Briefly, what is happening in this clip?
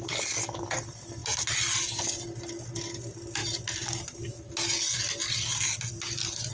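Metal spoon stirring thickening grits in a stainless steel pot, scraping along the bottom and sides.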